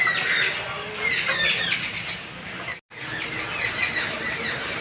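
Small birds chirping: a run of short, quick chirps sliding down in pitch, several a second. The sound cuts out for a moment just under three seconds in.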